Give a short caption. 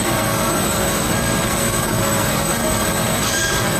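Deckel Maho DMU 50 ecoline CNC machining centre running with a steady hum and fixed high tones.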